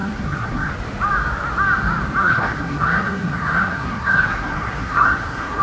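A bird calling a steady series of about ten short calls, each rising and falling in pitch, roughly two a second.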